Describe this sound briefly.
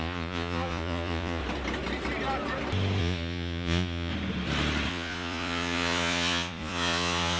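1925 Hispano-Suiza H6C's big straight-six engine running as the car drives off.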